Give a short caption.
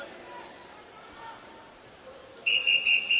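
Voices murmuring in a large echoing pool hall.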